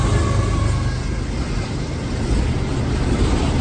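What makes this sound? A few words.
freight train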